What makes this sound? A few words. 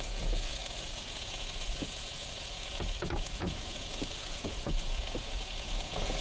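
frying pan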